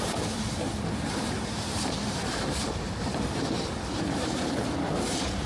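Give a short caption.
City street ambience: steady traffic noise with a low engine hum, and scattered short sharp taps.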